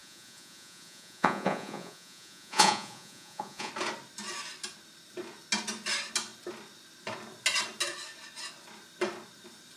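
A spatula knocking and scraping in a frying pan of square sausages, in quick irregular strokes that start about a second in, over a faint sizzle of the frying.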